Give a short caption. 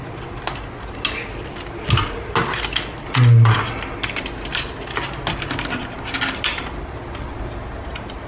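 Fingers handling an opened ThinkPad T430 laptop while routing its wires into the plastic chassis: scattered light clicks and taps of plastic and cable.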